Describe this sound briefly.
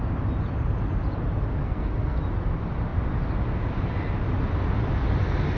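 Outdoor street ambience: a steady rumble of traffic with faint bird chirps.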